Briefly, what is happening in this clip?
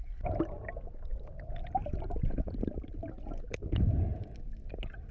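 Underwater sound heard through an action-camera housing: a muffled rush of water and gurgling bubbles that swells and fades, with scattered sharp clicks and knocks.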